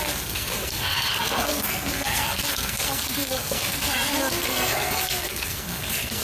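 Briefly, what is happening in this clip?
A herd of goats bleating several times, in scattered calls, as the animals mill about together.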